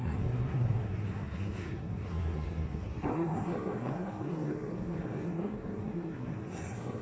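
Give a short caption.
Jubilee line Underground train pulling out of the station into the tunnel.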